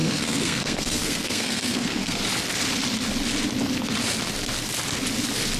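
Footsteps through dry forest floor, with irregular snaps and crackles like twigs breaking underfoot, over a low wavering hum.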